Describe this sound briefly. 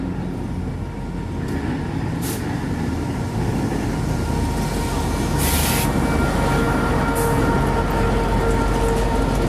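Diesel-hauled passenger train rolling slowly past over a steel bridge.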